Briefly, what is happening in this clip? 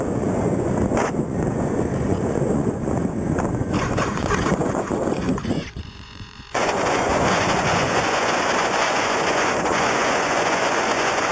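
Loud, steady rush of air over the onboard camera's microphone on an FPV Raptor RC plane in flight.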